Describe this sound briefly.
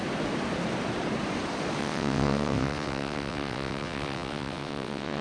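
Shallow surf washing and foaming over a reef flat, with wind buffeting the microphone.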